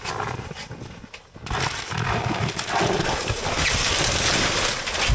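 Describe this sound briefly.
Footsteps and the rustle of nylon bags and tent fabric as gear is carried into a winter tent.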